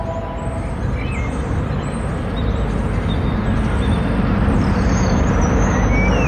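Outdoor ambience: a low, steady rumble of background noise that grows a little louder toward the end, with small birds chirping faintly and repeatedly.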